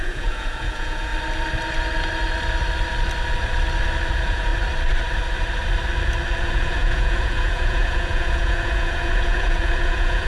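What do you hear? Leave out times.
Rad Runner Plus electric bike under way.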